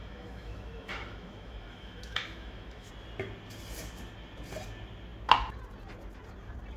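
Spoon and plate handling: a few scattered light clicks and taps over a steady low hum, with the sharpest knock about five and a half seconds in.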